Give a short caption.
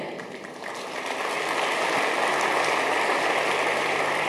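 Congregation applauding.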